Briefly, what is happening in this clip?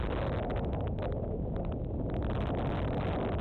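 Sportfishing boat's engine running with water noise, a loud steady rush that is heavy in the low end. An upper hiss drops away briefly several times.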